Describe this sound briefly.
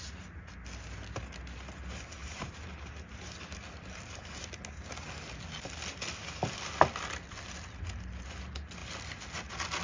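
Hands handling paper or packaging.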